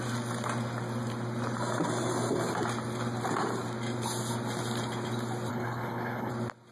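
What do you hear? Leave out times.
Small clicks and knocks of plastic toy food and a plastic toy bowl being handled, over a steady low hum.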